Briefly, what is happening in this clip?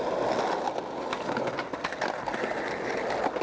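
Skateboard wheels rolling on rough concrete, with several sharp clacks of boards popping and landing.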